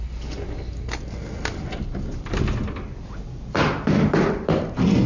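A shop's glass entrance door pushed open, then footsteps across the entrance mat in boots, with a quick run of about five loud thumps near the end.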